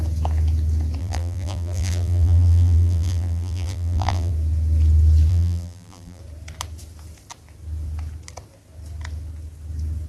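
Vervet monkey feeding at a plastic bottle seed feeder: quick clicks and crunches as it picks through and chews the seed. Under it runs a low rumble that drops away about five and a half seconds in and then comes and goes.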